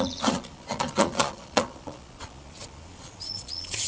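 Mounting bolts being fitted back into a galvanized sheet-metal blower housing by hand: a run of small metallic knocks, clicks and scrapes in the first two seconds, then quieter handling.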